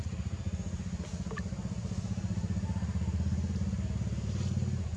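A motor engine running with a rapid low throb that grows louder and then drops away about five seconds in.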